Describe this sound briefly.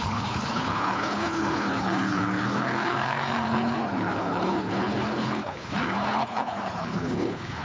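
Off-road race truck engines running loud.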